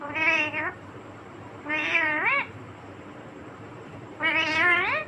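Indian ringneck parakeet giving three drawn-out, meow-like calls a couple of seconds apart, the second sweeping upward at its end.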